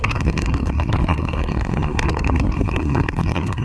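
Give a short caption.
A handcycle rolling along a road at speed: wind buffeting the microphone over road rumble, with rattles and clicks from the frame and cables over the tarmac.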